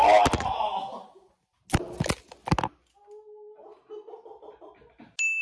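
A loud voice-like burst at the start, then a few sharp knocks or thuds about one and a half and two and a half seconds in, faint talk, and a short high beep near the end.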